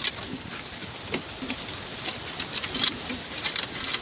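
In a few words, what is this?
insects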